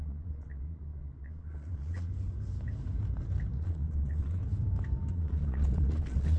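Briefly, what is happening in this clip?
Low, steady rumble of a car driving, heard from inside the cabin: engine and road noise.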